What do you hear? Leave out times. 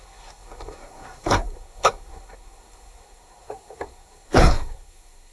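A few clicks and knocks from within a parked car.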